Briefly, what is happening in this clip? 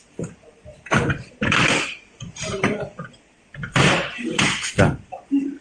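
Hard plastic wardrobe panels being handled and fitted together: a string of irregular knocks and clacks of plastic on plastic.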